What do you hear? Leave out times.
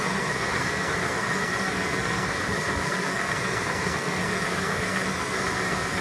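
A GMC 5.7 L Vortec small-block V8 idling shortly after a cold start, with a loud, fast tick-knock running through it: pretty noisy. This is the cold-engine noise that fades as the engine warms, which the owner takes for piston slap, though some would call it rocker or lifter noise.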